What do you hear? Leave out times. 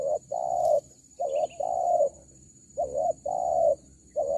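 Spotted doves cooing.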